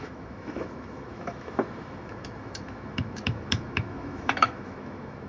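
Light, irregular metal clicks and clinks as a small socket and metal rod are handled and packed with wax in the hands, with a few sharper ticks about three and a half to four and a half seconds in.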